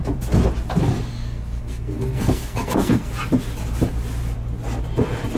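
Sealed cardboard boxes of trading cards being handled and set down on a table: a scattered series of light knocks and taps over a steady low hum.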